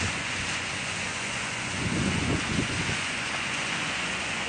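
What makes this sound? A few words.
wind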